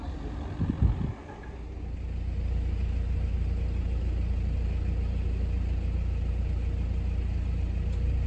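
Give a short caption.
Low rumble of a car driving, heard from inside the cabin.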